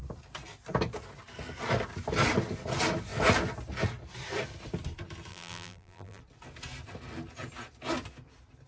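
Hand and phone rubbing and scraping against wooden cabin panels while reaching into a tight gap among cables: a run of irregular scrapes and knocks.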